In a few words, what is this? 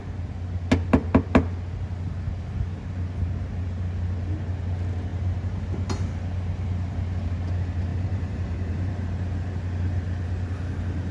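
dent repair tapping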